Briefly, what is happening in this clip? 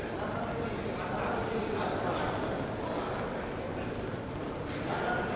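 Fencing hall ambience with background chatter.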